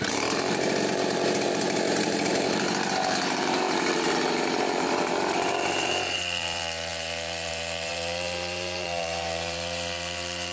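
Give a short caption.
Large 105 cc gasoline chainsaw with a 30-inch bar sawing through a log.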